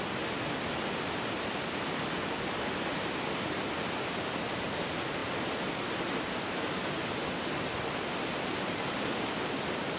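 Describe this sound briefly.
Waterfall cascading over rock steps: a steady, loud rush of falling water with no change throughout.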